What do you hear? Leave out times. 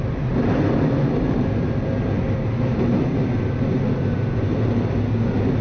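Electric commuter train running, heard from inside at the front of the train.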